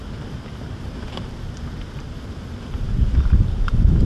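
Wind buffeting the microphone: a low rumble that gusts clearly louder about three seconds in.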